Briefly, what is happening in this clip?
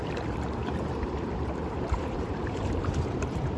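Steady rushing noise of river current around a wading angler, mixed with wind on the microphone.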